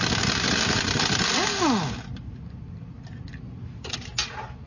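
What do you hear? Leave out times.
Mechanic's work on a turbocharger's mounting hardware.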